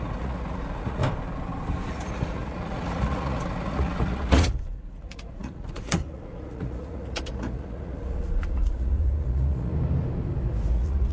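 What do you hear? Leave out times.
Scania R410 truck's 13-litre six-cylinder diesel idling.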